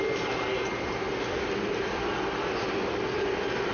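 Pedestal electric fan running with a steady whir.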